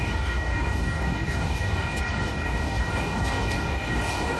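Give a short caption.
Union Pacific manifest freight train's hopper and tank cars rolling past: a steady low rumble of wheels on rail.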